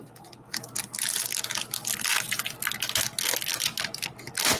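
Foil wrapper of a Donruss football trading-card pack being torn open and crinkled by hand: a run of crackly rustles, the loudest burst near the end.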